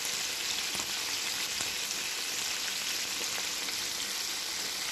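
Flour-coated chicken pieces deep-frying in hot oil in a wok: a steady sizzle with fine crackling.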